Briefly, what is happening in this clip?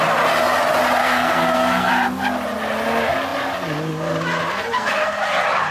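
Two drift cars sliding through the corners, their engines revving up and down under loud tyre skidding and squeal.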